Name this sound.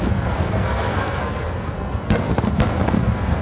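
fireworks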